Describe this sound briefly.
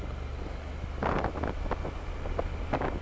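Motorcycle riding along steadily: a low engine drone under wind noise buffeting the on-bike microphone.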